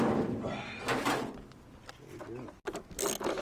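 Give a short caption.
Metal hand tools clattering as they are picked out of a plastic socket-set case and a metal tool chest.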